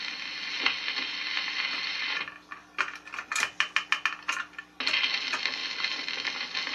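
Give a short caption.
Automatic record changer of a 1961 Arvin portable phonograph cycling between 78 rpm sides.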